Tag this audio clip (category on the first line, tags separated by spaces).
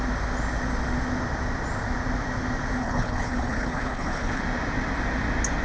Soundscapes > Nature
alice-holt-forest data-to-sound Dendrophone natural-soundscape raspberry-pi soundscape